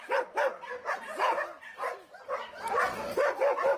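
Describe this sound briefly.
Many shelter dogs barking at once from their kennels.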